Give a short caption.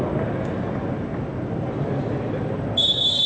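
Two long, loud, high-pitched signal blasts in a basketball hall.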